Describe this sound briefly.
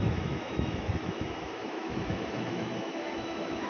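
Steady whir of an electric fan running.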